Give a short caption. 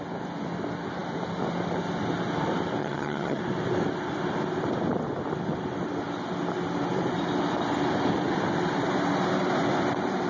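Rooftop HVAC equipment, cooling-tower and air-handling-unit fans, running with a steady hum of several low tones. Over it is a rushing noise that swells and fades, wind on the microphone.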